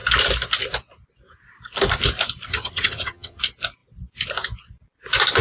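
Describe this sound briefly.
Typing on a computer keyboard: rapid keystrokes in four or five short runs with brief pauses between them, as commands are typed at a terminal prompt.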